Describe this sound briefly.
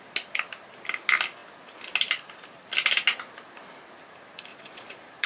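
Cutter knife blade cutting round the inside of a small plastic screw lid to hollow it out.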